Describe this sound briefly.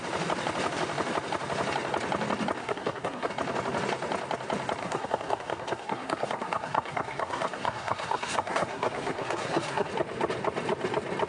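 Railway section car (speeder) engine running steadily with a rapid, even beat as the car travels along the narrow-gauge line.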